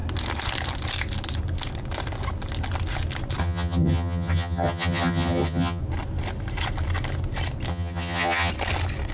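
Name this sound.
foil wrapper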